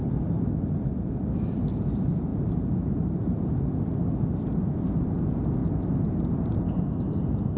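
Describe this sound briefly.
Steady, even cabin noise of a jet airliner in flight: its turbofan engines and the rushing air, heard from inside the cabin as a low rumble.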